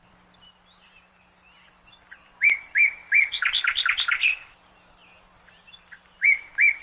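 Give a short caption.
A bird singing.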